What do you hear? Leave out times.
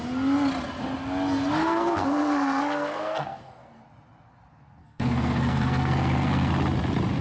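Several sports cars pulling away one after another, engines revving and accelerating hard through the gears, with several rising sweeps in pitch that drop back at each shift. The sound breaks off abruptly a few times between cars.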